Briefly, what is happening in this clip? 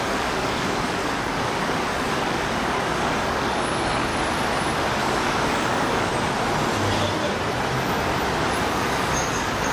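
Steady city street traffic noise from passing cars and vans.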